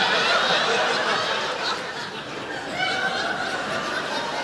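A large audience laughing, the laughter easing off a little in the second half.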